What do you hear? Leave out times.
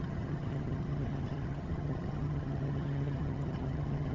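Steady low hum of background room noise, with faint scratches of a pencil writing on paper.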